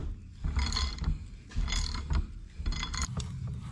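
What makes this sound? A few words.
wrench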